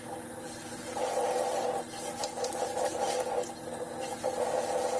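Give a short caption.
A scrubber rubbing over an unglazed clay pan lid in rapid back-and-forth strokes.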